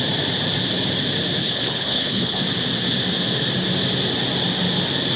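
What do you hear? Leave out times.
Steady chorus of insects: a continuous high-pitched drone that holds the same pitch and level throughout.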